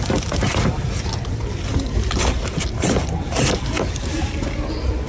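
Plastic slime tubs being handled and moved about, giving a few light, scattered knocks and rustles over a low steady rumble.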